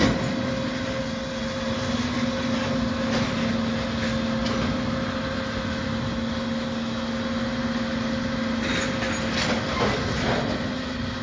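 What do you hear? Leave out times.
Freight train cars rolling slowly through a grade crossing: a steady low hum with occasional clanks from the wheels and couplers.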